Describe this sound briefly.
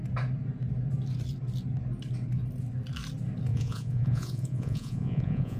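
A person chewing a mouthful of spicy instant noodles, with short sharp wet mouth clicks and smacks several times, over a low steady hum.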